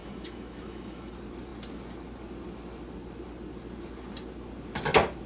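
Handling of a fabric bag strap threaded through a metal slide buckle: a few scattered light clicks and clinks, the loudest about five seconds in, over a faint steady room hum.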